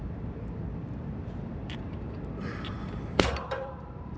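A new scroll compressor's stub plug blowing out: a brief hiss of nitrogen holding charge and a single sharp pop about three seconds in, followed by a few metallic clicks near the end.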